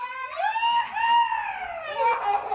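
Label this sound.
child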